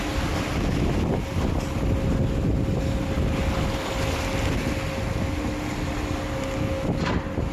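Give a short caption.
Deck noise at a research ship's stern: wind buffeting the microphone over a steady machinery hum and the rush of the wake.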